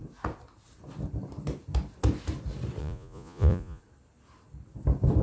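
Hands folding and pressing soft, slightly sticky pizza dough on a wooden board: soft pats and dabs, with one louder thump a little before three and a half seconds in, followed by a brief pause.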